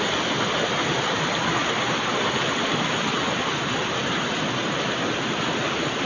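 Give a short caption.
A small waterfall pouring down a narrow rock chute and the shallow stream below rushing over stones.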